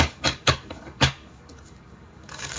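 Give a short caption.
Tarot cards being shuffled and handled.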